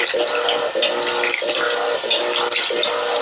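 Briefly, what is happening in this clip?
Electrolux Turbo LT12B top-loading washing machine agitating a load in a full tub of water.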